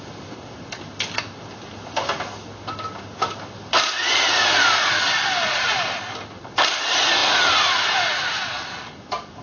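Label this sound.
impact wrench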